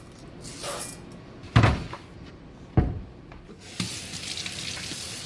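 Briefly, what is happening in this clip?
A few clicks and knocks of a plastic container being handled.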